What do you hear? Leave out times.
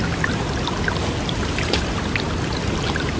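Small shallow creek trickling steadily over rocks and moss.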